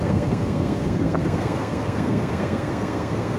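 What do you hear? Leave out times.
Wind buffeting the microphone: a steady, loud, deep noise with no break.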